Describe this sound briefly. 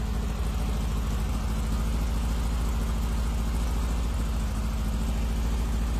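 Freshly built 2332cc air-cooled VW flat-four with twin Weber carburettors idling steadily.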